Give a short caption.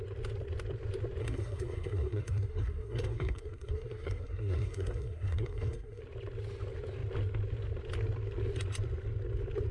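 Mountain bike rolling along a dry dirt and stony trail: a steady low rumble from the knobby tyres, with frequent clicks and rattles from stones and the bike.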